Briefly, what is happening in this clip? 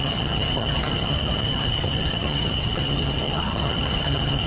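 A steady, unbroken high-pitched insect trill.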